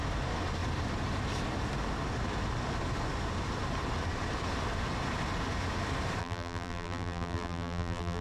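Steady noise inside a vehicle driving in heavy rain: a low rumble of the car on a wet road, with rain and wind on the body and windshield.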